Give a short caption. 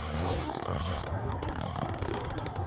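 Fishing reel being cranked in short spells, giving a fast ratcheting whir and a quick run of clicks.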